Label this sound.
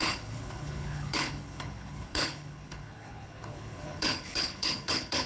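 metal tapping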